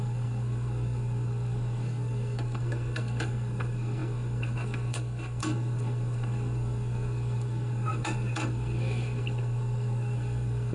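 A steady low hum, with a handful of light clicks and taps from wooden sticks knocking against a small stainless steel pot of molten pine pitch as it is stirred and scraped; the sharpest taps come in pairs about halfway and two-thirds of the way through.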